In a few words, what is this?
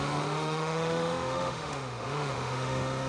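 motorcycle engine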